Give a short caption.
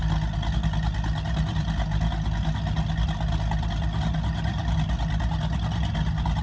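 Baja Outlaw 33 SST offshore powerboat idling steadily, its exhaust note low and even with no revving.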